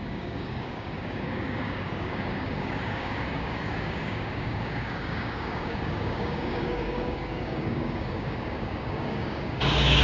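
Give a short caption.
Outdoor ambience of steady wind and traffic noise, building slowly.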